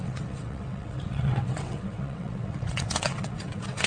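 Plastic toy blind bag crinkling as it is handled, a quick run of crackles starting about three seconds in, over a steady low hum.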